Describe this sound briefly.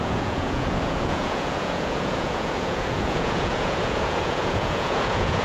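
Steady rush of a fast mountain stream running over rocks.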